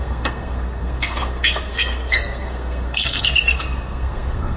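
Bald eagle calling: four high, piping chirps in quick succession, then a fast chattering run of notes about three seconds in. A low steady rumble runs beneath.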